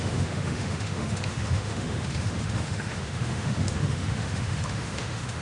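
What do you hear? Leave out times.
Steady rain falling, with a scattering of individual drops ticking.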